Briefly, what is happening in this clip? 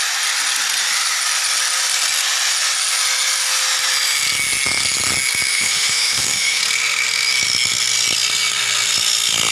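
Electric angle grinder running at speed with a steady whine.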